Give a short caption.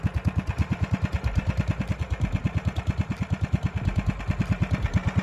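Predator 301 cc single-cylinder four-stroke engine idling steadily with even pulses and no revving.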